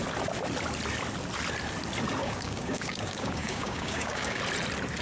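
Water sloshing and lapping around a plastic kayak and the back of a southern right whale surfacing right beside it, with wind on the microphone and a few small knocks.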